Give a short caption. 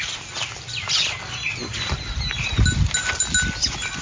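A bull being led on a rope halter, moving and stepping about.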